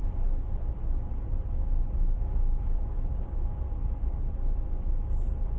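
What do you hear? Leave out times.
Steady low rumble of a ship's engine running under way, with two faint constant tones held above it.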